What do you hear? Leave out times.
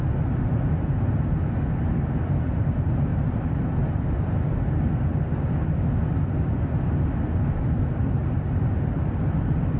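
Jet airliner engine noise: a deep, steady rumble with a softer hiss above it, unchanging throughout.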